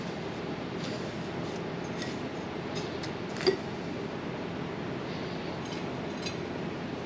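Metal fork tapping and scraping against a glass bowl while coating fish in panko crumbs, with scattered light clicks and one sharp clink about halfway through. A couple more light clicks come near the end, over a steady background hiss.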